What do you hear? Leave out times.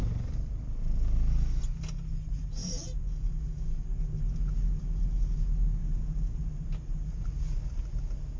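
UAZ 452 van's engine and drivetrain running at road speed, heard inside the cab as a steady low drone with scattered rattles and clicks.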